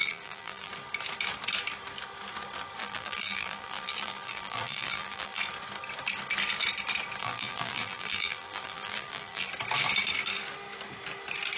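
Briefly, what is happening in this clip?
Lego Technic ball-contraption bucket wheel running: light plastic balls clatter and rattle in irregular clusters as the buckets scoop them and tip them onto the chute, over a steady hum from the turning gear train.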